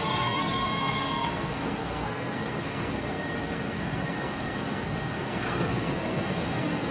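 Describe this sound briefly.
Washington Metro train braking into an underground station over rumbling wheels and rails.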